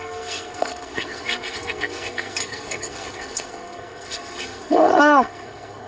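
Terrier puppy giving one short, loud bark about five seconds in, its pitch dropping at the end. Before it there are light scratching and clicking sounds as it paws at the sand.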